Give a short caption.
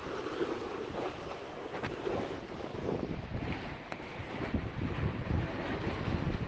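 Wind buffeting the microphone over sea water washing against a concrete jetty.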